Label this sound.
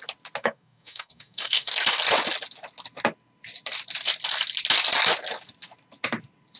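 card pack wrapper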